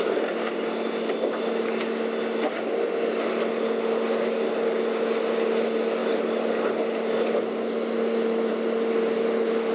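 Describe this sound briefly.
Leach 2R-II rear-loading garbage truck running at a standstill with its hydraulics engaged: a steady hum that holds one pitch, with scattered knocks and clatter of debris and a steel container at the hopper.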